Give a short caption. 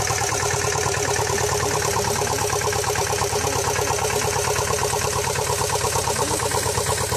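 Engine of a small four-wheel garden tractor running steadily with an even, rapid pulsing beat as it pulls a spinner potato digger through the soil.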